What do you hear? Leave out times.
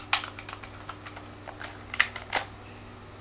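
A handful of sharp, irregular clicks and taps of small objects being handled, over a steady low hum.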